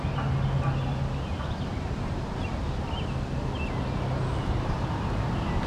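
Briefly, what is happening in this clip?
Outdoor ambience: a steady low hum with scattered faint bird chirps and an occasional faint click.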